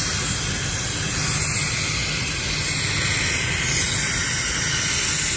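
Steady hiss of compressed air escaping from a CNC router's HSD spindle while its pneumatic drawbar is held in the released position, with a low rumble underneath.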